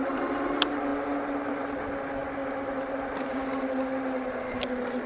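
Electric bike's hub motor whining steadily at a constant cruising speed on throttle alone, with no pedalling. Two short clicks sound, about a second in and near the end.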